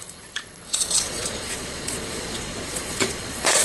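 Roasted sunflower seeds being handled and cracked: a sharp click at the start, then faint scattered crackles of seed shells, and a louder short rustle near the end as fingers dig into the paper bag of seeds.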